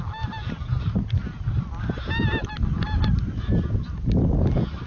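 A flock of wild geese flying over, calling in repeated short honks, the loudest cluster about two seconds in, over a steady low rumble.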